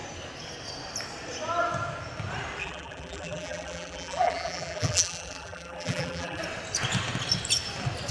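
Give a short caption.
Futsal players calling out to each other in a large, echoing indoor hall, with a futsal ball being kicked and bouncing on the wooden court. Several sharp ball strikes stand out through the stretch.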